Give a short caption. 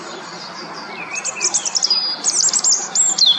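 Black woodpecker nestlings begging at the nest hole.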